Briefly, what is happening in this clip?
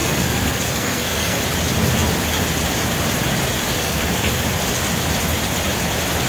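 Steady rain falling.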